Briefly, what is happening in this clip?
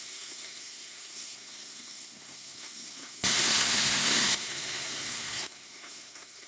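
Hot oil sizzling in a steel wok as whole spices and a green chilli fry, and cut green beans and diced potatoes fry while a metal spatula stirs and scrapes against the pan.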